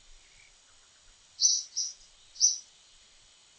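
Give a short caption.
A bird chirping.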